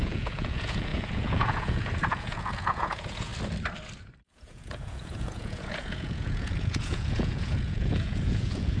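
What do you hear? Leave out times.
Wind buffeting the microphone of a camera riding along on a moving mountain bike.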